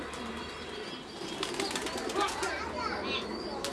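Pigeons at a loft, with a quick flurry of wing claps from a little under two seconds in to just under three seconds in. Bird calls and chirps can be heard around it.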